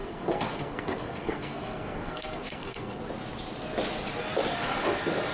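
Metal hair-cutting scissors clicking shut three times in quick succession around the middle, over low room tone.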